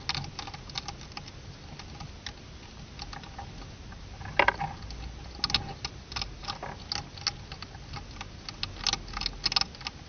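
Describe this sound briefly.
Two European hedgehogs eating, their chewing heard as faint, irregular sharp crunching clicks that come in clusters over a steady hiss.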